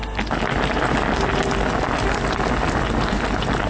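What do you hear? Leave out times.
Food bubbling and sizzling in a pot on the stove.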